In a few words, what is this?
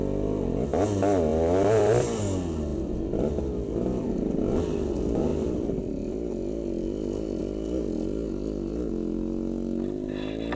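motorcycle engine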